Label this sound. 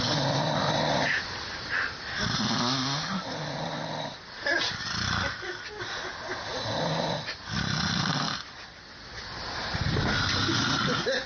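snoring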